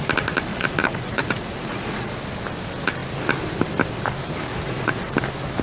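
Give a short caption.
Footsteps crunching on dry leaf litter.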